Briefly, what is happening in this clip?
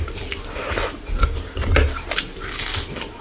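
Close-miked eating sounds of a person chewing rice and chicken curry eaten by hand: irregular wet mouth clicks, smacks and bites, with an occasional crunch.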